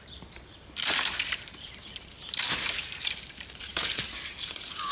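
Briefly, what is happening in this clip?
A long bamboo pole striking and rattling the branches of a drumstick (moringa) tree to knock its pods down.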